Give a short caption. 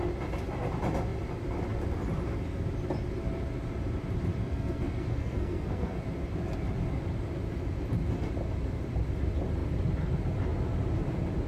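Sotetsu 9000 series electric train under way.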